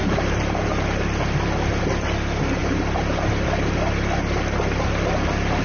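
Shallow creek water flowing and burbling, with a plastic gold pan being swirled underwater to wash the gravel out of it.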